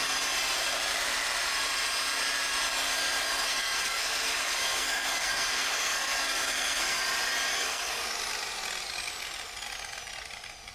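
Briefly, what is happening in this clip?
Electric rotary polisher with a foam pad buffing compound into the clear coat of a painted car bonnet.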